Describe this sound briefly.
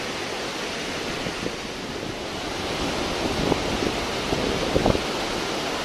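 Tall waterfall pouring down a rock face: a steady rush of falling water.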